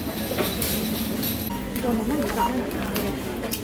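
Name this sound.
street traffic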